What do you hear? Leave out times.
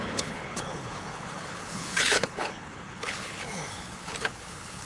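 A hand float rubbing and scraping over fresh cement plaster on a block foundation, flattening it out, with a few short sharp knocks.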